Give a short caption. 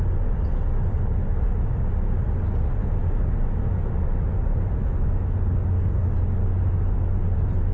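Steady low rumble of a vehicle in motion, with a few faint clicks.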